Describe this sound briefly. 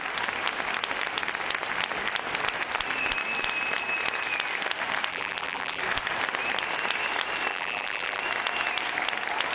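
An audience applauding: many hands clapping together without letting up.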